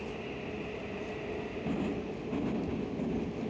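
81-725.1 'Baltiets' metro car running between stations, heard from inside the car: a steady rolling rumble with a held hum, and two heavier wheel clacks about one and a half and two and a half seconds in.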